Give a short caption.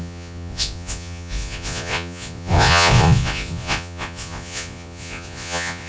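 Trading cards and their plastic packaging being handled.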